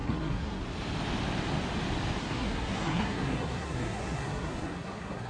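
Ocean surf breaking and washing up the beach, a steady wash that swells about half a second in and eases off toward the end, with wind noise on the microphone.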